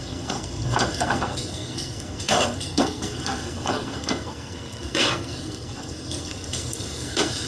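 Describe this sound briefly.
A flat spatula scraping and knocking against a non-stick pan in quick, irregular clicks and scrapes. It is stirring a thick milk-powder, milk and ghee mixture for peda over the heat.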